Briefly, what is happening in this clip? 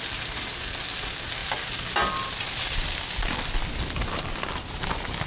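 Cream sauce sizzling in a cast iron skillet and chicken frying on a Blackstone flat-top griddle: a steady hiss.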